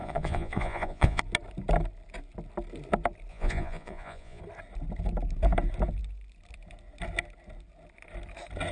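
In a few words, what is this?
water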